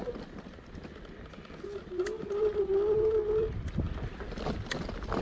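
Kugoo G2 Pro electric scooter's hub motor whining as it is ridden, a wavering tone that cuts out about half a second in, returns about two seconds in and fades again before four seconds. Under it runs a low rumble from the ride over rough ground, with scattered clicks and knocks.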